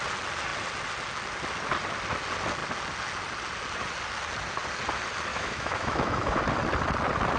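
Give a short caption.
Wind rushing and buffeting over the microphone of a camera carried on a moving motorcycle, with road and engine noise beneath. The rushing surges louder now and then.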